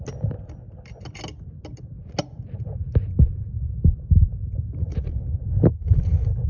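Hands working on a ceiling fan's motor housing: scattered clicks and knocks of plastic and metal parts and screws, with several dull thumps.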